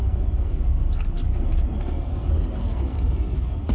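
Semi truck's diesel engine idling steadily, a low rumble heard from inside the cab, with a few light clicks and taps in the middle and a sharper knock near the end.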